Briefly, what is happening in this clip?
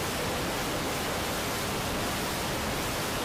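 Loud, steady wall of noise like static, made by hundreds of layered video soundtracks playing at once and blurring together.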